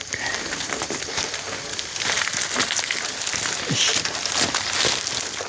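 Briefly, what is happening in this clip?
Ferns and dry leaf litter rustling and crackling underfoot and against the body as someone moves through forest undergrowth, in irregular crackles throughout.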